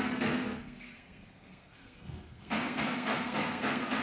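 A motor-driven mechanism of an A3 printer running in two short spells, about a second long and then a couple of seconds long, a steady hum with a rapid, even clicking over it.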